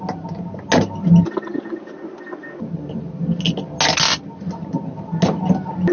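Small metal screws and a hex key clinking on a hard tabletop and against the metal parts of a cordless nailer as it is taken apart. There are a few separate sharp clinks, the loudest cluster about four seconds in.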